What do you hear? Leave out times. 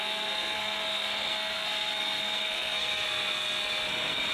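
Blade 400 electric RC helicopter's brushless motor and gear train running with a steady high whine over dense rotor-wash noise, very loud from the camera mounted on the helicopter. The whine shifts slightly in pitch a couple of times.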